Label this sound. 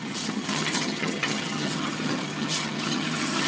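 garbage truck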